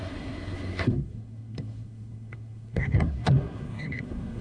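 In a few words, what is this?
power window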